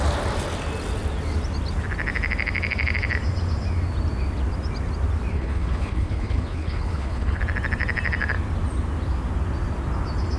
Åkirkebyvej, Rønne, Denmark - Frog and traffic
A frog singing next to busy road. A bicycle is passing next to the recorder.
Une grenouille chante près d’une route fréquentée. Un cycliste passe près de l’enregistreur